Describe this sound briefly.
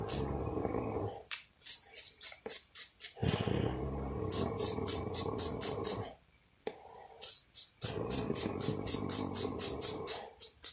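Small wire brush scrubbing tiny metal parts of a black powder rifle.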